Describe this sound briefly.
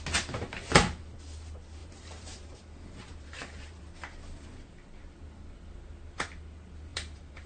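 Clicks and light knocks of hard plastic as the parts of an Oregon face-shield headgear with earmuffs are handled and fitted together.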